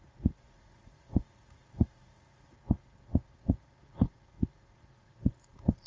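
Stylus tapping on a tablet screen while handwriting: about ten soft, short taps at uneven intervals as each stroke of the letters touches down.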